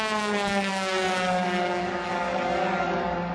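A race car engine at high revs passing by. Its note glides down in pitch over about two seconds as it goes past, then holds steadier and lower.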